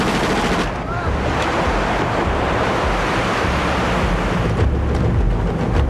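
Steady rushing noise of surf and wind on an old film soundtrack, which dips and changes about half a second in.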